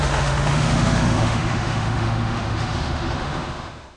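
Steady noisy rumble with a faint low hum, fading out gradually and dying away at the end.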